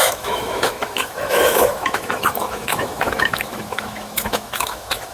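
Close-miked eating sounds: wet chewing and mouth clicks while eating spicy ramen and kimchi. There are two breathy hisses, one at the start and one about one and a half seconds in.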